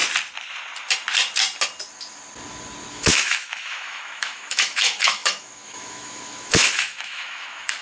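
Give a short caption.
CZ 457 bolt-action .22 LR rifle firing subsonic Norma Tac-22 ammunition.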